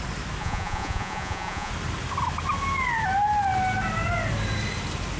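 Domestic turkey calling: one wavering call that glides down in pitch, starting about two seconds in and lasting about two seconds.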